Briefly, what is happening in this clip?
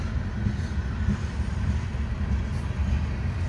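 Freight train's gondola cars rolling past: a steady low rumble of steel wheels on rail, with faint irregular clicks.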